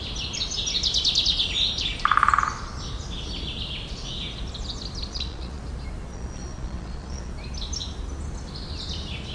Lautertal, Germany - An Unexpected Woodpecker
After an unproductive period waiting to record woodpeckers I was approaching the equipment to dismantle and return to base when a woodpecker drummed above me and to the left. Being so close it was quite startling.